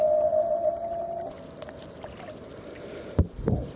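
Water heard through a camera held at and under the surface: a steady hum fades out about one and a half seconds in, then two dull low thumps come close together near the end as water sloshes against the camera.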